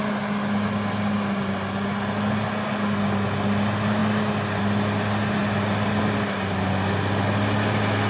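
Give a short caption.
Caterpillar D6R XL bulldozer's diesel engine running steadily under load as the dozer pushes dirt, with a steady higher whine over it for much of the time.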